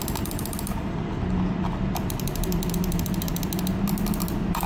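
A4Tech OP-620D wired optical mouse clicking: four quick runs of small, rapid plastic clicks, the longest right at the start and another about two seconds in.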